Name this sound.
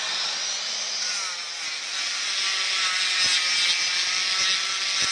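angle grinder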